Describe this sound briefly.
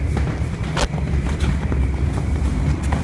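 Domestic cat purring quietly as it is stroked, a steady low rumble, with scattered soft clicks and rustles of hand on fur.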